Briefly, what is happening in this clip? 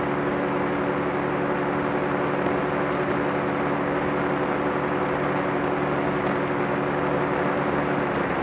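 Kolb ultralight's pusher engine running at a steady drone over the rush of wind.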